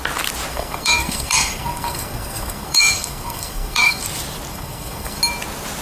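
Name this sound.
spoon and bowl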